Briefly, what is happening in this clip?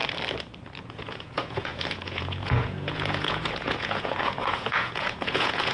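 Paper packing bags crinkling and rustling in irregular bursts as they are opened and handled by hand, with sharp crackles throughout and a single soft knock late on.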